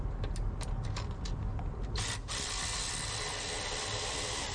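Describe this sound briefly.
Light metallic clicks and taps of a hand wrench loosening coolant-line fittings on a diesel engine, over a steady low hum.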